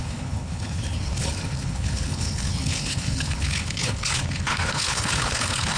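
Small foam RC model plane touching down on concrete, a burst of scraping and rattling about four and a half seconds in as it skids and rolls to a stop, over a low wind rumble on the microphone.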